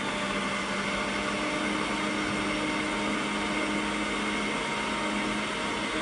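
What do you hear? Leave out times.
Electric countertop blender running steadily at one pitch, puréeing canned chickpeas with some of their water into a thick paste.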